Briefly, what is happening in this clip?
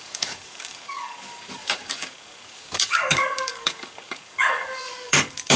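Hand tools clinking and knocking on the metal parts of a Maytag model 72 engine as it is taken apart.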